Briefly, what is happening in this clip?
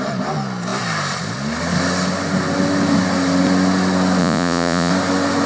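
An ATV engine revving hard as it ploughs through a deep mud hole, with wheels churning up muddy water.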